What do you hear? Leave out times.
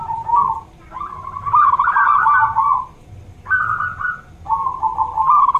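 Zebra dove (perkutut) cooing: repeated rolling, trilled coo phrases coming in bouts.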